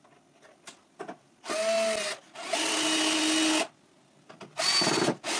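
Cordless drill-driver driving screws to fasten a wooden stop block, in separate steady runs: a short one about one and a half seconds in, a longer one of about a second, then more runs starting near the end. Before the first run there are only a few light knocks.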